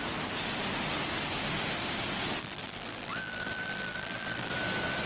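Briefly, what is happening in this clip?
Waterfall plunging close by: a steady, loud rush of falling water.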